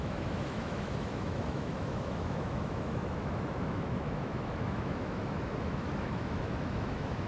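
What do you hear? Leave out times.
Steady noise of ocean surf breaking on a beach, mixed with wind rumbling on the microphone.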